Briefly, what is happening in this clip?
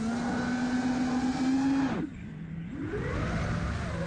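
5-inch FPV quadcopter's motors and propellers whining, the pitch rising and falling with the throttle. The sound drops away briefly several times where the throttle is cut.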